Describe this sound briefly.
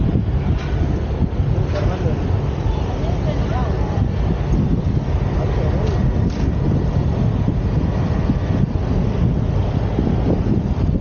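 Wind buffeting the camera's microphone: a steady low rumble with no breaks.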